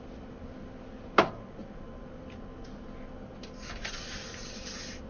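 A single sharp click about one and a half seconds in, then a second or so of soft rustling, over a faint steady electrical hum.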